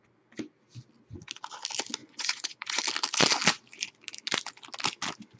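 Hockey trading cards flipped through by hand: a couple of light clicks, then from about a second and a half a fast run of cards sliding and snapping against each other.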